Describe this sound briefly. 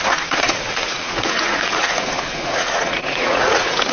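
Skateboard wheels rolling on asphalt, with a few sharp clacks of the board hitting the pavement.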